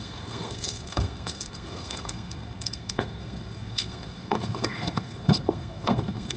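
Keys jingling and scattered sharp metallic clicks as a key ring is handled and an ignition key is fitted into the lock cylinder of the truck's spare-tire hoist access.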